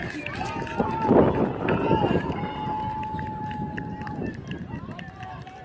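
Distant shouted calls from voices at a ball field: a few short rising and falling yells, then one long held call lasting nearly two seconds.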